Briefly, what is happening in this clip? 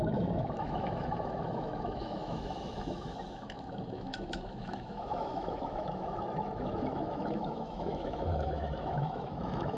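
Scuba diver's exhaled bubbles gurgling and rumbling, heard underwater.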